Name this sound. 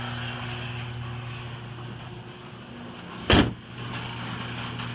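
hood slam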